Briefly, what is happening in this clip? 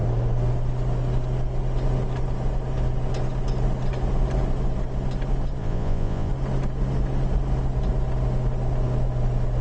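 Toyota LandCruiser 200 Series being driven: a steady low engine hum over road rumble.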